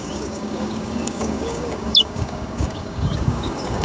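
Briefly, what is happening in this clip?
Towa towa (chestnut-bellied seed finch) singing.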